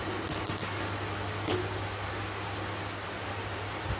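Tarot cards being handled: three quick light clicks about half a second in and a sharper one near 1.7 s, then only a steady low hum.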